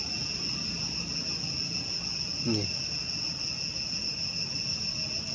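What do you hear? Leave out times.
Steady drone of forest insects, a constant high-pitched buzz at two pitches.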